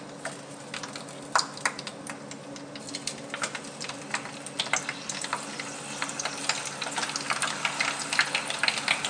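Hot dogs frying in hot peanut oil in a pan: sparse crackles and pops at first, growing into dense, steady crackling as the oil heats around them.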